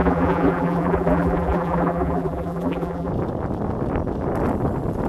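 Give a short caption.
Wind rushing over the microphone of a riding mountain biker's camera, with a continual clatter and rattle from the mountain bike rolling fast over a rough dirt trail.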